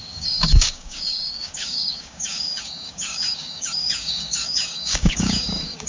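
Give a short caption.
Babbler nestlings begging: a rapid, near-continuous run of thin, high wavering chirps, with scattered rustles and sharp knocks.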